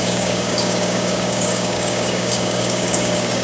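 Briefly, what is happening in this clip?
Aquarium pump or filter running with a steady hum and water bubbling and fizzing.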